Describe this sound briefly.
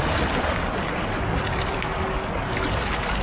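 Steady rush of wind and sea water at the shore, heaviest in the low rumble.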